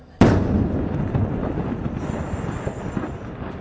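A missile strike explosion: a sudden loud blast about half a second in, followed by a dense crackling of many smaller bursts that slowly fades.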